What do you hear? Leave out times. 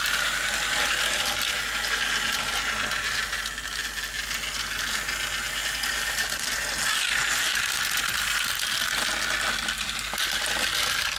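Motorised plastic toy racing track running, small toy cars clattering along the plastic track pieces with a steady ratchet-like rattle of gears.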